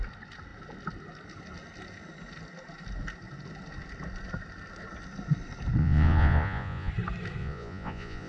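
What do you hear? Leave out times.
Scuba regulator breathing underwater.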